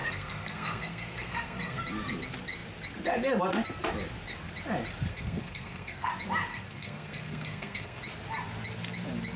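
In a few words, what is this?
animal call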